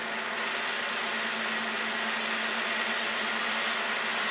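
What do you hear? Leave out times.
A wooden whirligig wing blade is pressed against a running narrow vertical sanding band. It gives spells of rasping hiss, each time the wood bears on the abrasive, over the machine's steady motor hum.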